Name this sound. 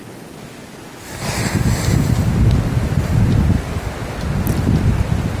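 wind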